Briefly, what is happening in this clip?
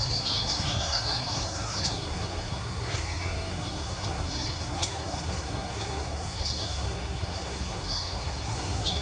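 Birds chirping and twittering on and off in short high calls, some sweeping quickly downward, over a steady low background rumble.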